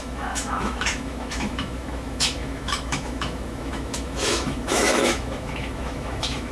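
Close-miked eating sounds: wet lip smacks and chewing clicks, with one louder slurp of noodles about five seconds in.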